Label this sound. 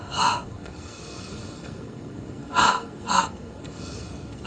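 breathing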